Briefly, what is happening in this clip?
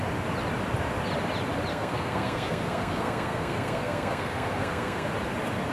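Steady outdoor rushing noise with a low rumble, even in level throughout.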